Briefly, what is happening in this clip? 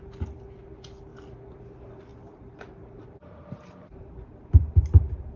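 Close-miked eating sounds: a mouthful of rice being chewed, with many small wet mouth clicks.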